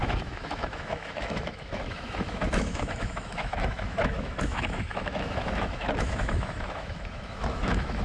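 Full-suspension BH Lynx mountain bike rattling down a rocky trail: tyres crunching over loose stones and a steady run of irregular knocks and clatters from the bike, with wind rumbling on the camera microphone.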